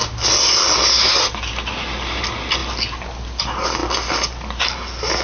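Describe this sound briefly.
Slurping instant cup noodles off a fork, with chewing in between.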